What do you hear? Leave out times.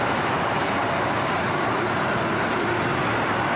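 Wagons of a long mixed freight train, steel wagons and container flat wagons, rolling past: a steady noise of steel wheels running on the rails, at an even level throughout.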